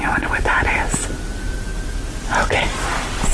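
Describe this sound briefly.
A woman whispering close to the microphone.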